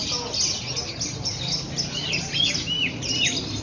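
Lovebirds chirping and chattering in dense, high-pitched bursts, with a run of short downward-sweeping chirps in the middle.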